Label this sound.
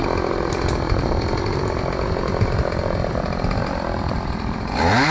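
chainsaw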